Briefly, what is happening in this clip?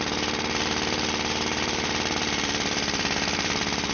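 Lawn mower engine running steadily on fuel vapor fed through a homemade vapor intake.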